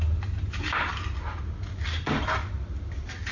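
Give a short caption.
Chef's knife slicing a red bell pepper into strips on a plastic cutting board: irregular knocks of the blade against the board.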